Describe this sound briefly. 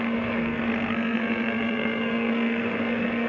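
Komatsu WB140-2N backhoe loader's diesel engine running steadily while the backhoe boom is worked.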